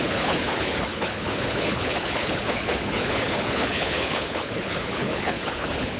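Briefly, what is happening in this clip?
Freight train wagons rolling past close by.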